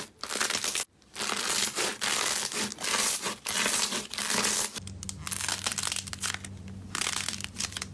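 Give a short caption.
Slime being squeezed, pressed and pulled apart by hand, with wet squishing and crackling.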